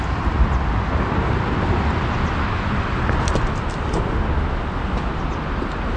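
Steady rushing of water on a small river, with a few faint clicks about halfway through.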